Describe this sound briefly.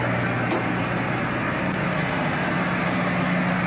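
Steady low drone of the moored ferry's engines.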